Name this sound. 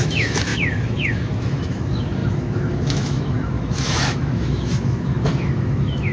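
bird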